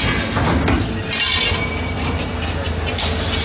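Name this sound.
roll forming machine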